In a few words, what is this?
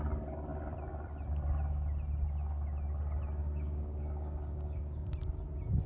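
golf cart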